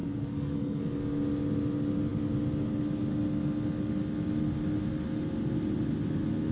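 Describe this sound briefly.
KTM Duke 200's single-cylinder engine running at a steady cruising speed on the highway, with wind and road noise.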